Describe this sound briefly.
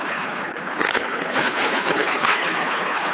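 Ice hockey play in an arena: a steady wash of rink noise.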